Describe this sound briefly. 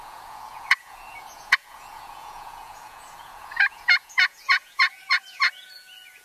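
Turkey yelping: a short run of sharp, evenly spaced yelps.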